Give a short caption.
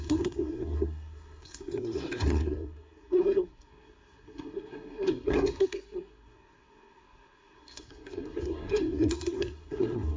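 Chain wrench working a hydraulic ram's gland head in a bench vise: the chain links clink and rattle against the steel, with repeated clicks and knocks as the wrench is pulled and reset. Stretches of rasping and grinding come as the head is turned tighter against its packing.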